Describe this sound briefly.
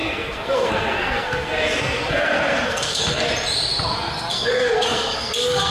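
A basketball being dribbled on a gym's hardwood floor, with players' voices echoing in the hall.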